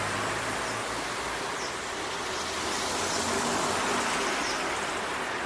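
Roadside outdoor ambience: a steady hiss with a few faint, short high chirps scattered through it, and the low hum of a passing car that fades out after about a second.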